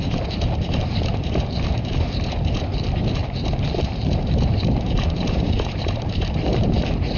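Running footsteps on a dirt-and-grass track, an uneven series of thuds, over a low rumble of the body-worn camera being jostled.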